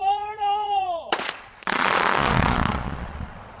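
A steady warning horn sounds, breaks off briefly, then cuts off about a second in. A sharp crack follows, then a loud, deep boom of about a second: underground explosives detonating in rock drilled 25 feet deep.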